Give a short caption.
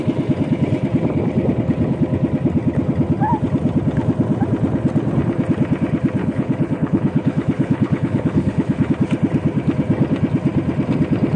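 Small engine of a motorized outrigger boat (bangka) running steadily underway, a fast, even putter.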